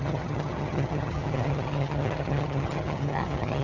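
Steady low rumble of a Toyota Yaris heard from inside the cabin while driving, with a hiss of tyres on a wet road.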